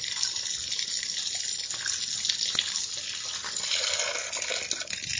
Hose water flowing. This sound could be used for manything from the sound of a garden hose to a stream.
field-recording, hose, ripple, splash, stream, water